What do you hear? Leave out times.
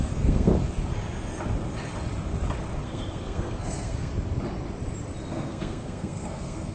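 Steady low rumble of city traffic heard from high above, a continuous noise with no single event standing out.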